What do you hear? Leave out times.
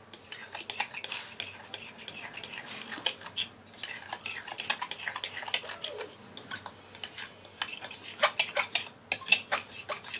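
A spoon stirring thick semolina and yogurt batter in a bowl.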